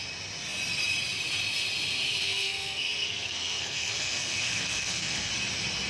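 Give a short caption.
Angle grinder cutting a groove into a plastered masonry wall: a steady high whine that drifts slightly up and down in pitch as the disc is worked along the cut.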